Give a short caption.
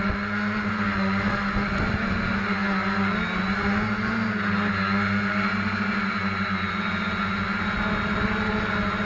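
SK450 quadcopter's four brushless motors and propellers buzzing steadily in flight, heard from a camera mounted on the frame, the pitch wavering slightly as the throttle changes.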